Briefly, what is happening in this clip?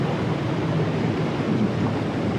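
Shallow mountain stream rushing steadily over rocks.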